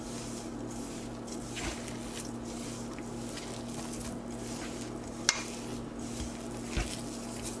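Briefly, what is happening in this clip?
Hands mixing and pressing crumbly biscuit dough in a stainless steel bowl, with scattered knocks and clinks against the bowl.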